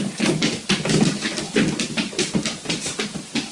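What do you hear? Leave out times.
A Bengal cat's paws and claws scrabbling and tapping on a ceramic tile floor as she spins and pounces after a laser dot.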